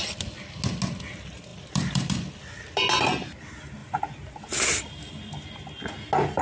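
Metal clinks and clanks as a ladle and a metal plate knock against a large metal cooking pot: a handful of separate sharp strikes, one of them ringing briefly.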